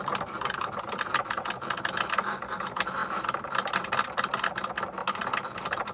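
Cricut Joy cutting machine running a cut in cardstock: its carriage motors whirring with a fast, continuous run of small clicks and ticks as the blade moves. The sound cuts off suddenly near the end.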